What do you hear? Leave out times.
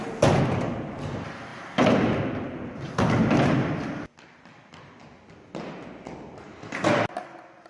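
Skateboard wheels rolling on a plywood ramp and a hard floor, broken by repeated loud bangs and slaps of the board landing and hitting the ground, each echoing briefly.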